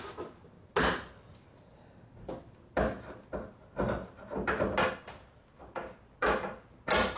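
A string of irregular knocks and clacks from parts being handled in a car's open engine bay, the loudest about a second in and again near the end.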